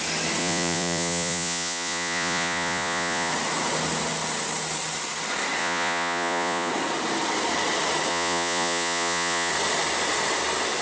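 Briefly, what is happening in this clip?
Diesel multiple-unit trains running past under power, engine note rising and falling over the rumble of wheels on rail.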